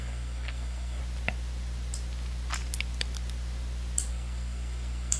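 Scattered, irregular faint clicks of a computer mouse over a steady low electrical hum.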